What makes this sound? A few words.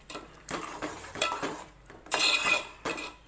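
spoon stirring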